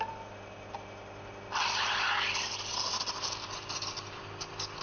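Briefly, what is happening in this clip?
Espresso machine steam wand frothing milk in a steel pitcher for a cappuccino.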